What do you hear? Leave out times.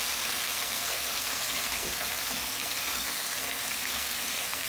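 Breaded bluegill fillets frying in a skillet of hot oil.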